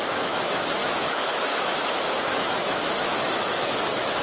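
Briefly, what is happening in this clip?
River rapids rushing, a steady loud noise.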